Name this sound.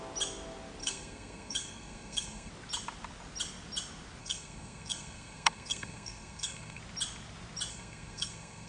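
animal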